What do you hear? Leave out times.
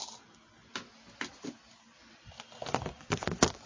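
Small oxidised gold-tone metal charms and beads clinking and clattering against each other in a plastic storage box. A few scattered clinks come first.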